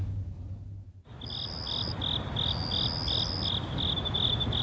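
Crickets chirping after a brief hush about a second in: an even pulse of high chirps, about three a second, with a higher, thinner trill that comes and goes, over a low background hum.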